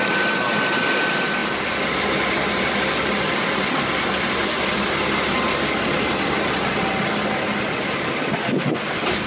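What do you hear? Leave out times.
Engine idling steadily.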